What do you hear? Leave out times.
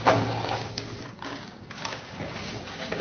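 Foam packing inserts being pulled out of a laser engraver's enclosure: irregular rubbing and scraping of foam against the machine, with a few sharp knocks.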